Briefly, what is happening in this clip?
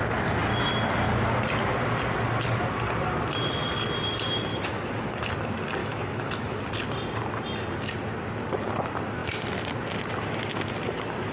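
Close-miked eating sounds: chewing and mouth clicks, with fingers mixing rice and wiping across a steel plate.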